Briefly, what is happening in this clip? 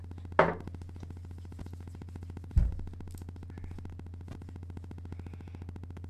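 Hands patting and pressing serum into the skin of the face.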